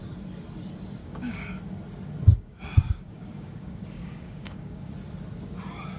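Steady low rumble inside a semi-truck cab, with a man breathing hard between exercise reps. Two heavy low thumps come about two and two and a half seconds in.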